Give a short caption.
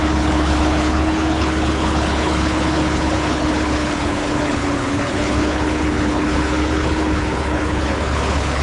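Caterpillar 312 hydraulic excavator's diesel engine running steadily as the machine digs, with a steady whine riding over the engine's low drone.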